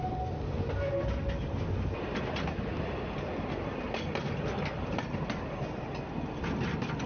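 Narrow-gauge passenger train running, heard from its open-sided carriage: a steady rumble of the wheels on the track, with sharp clicks and knocks, most of them in the middle and near the end.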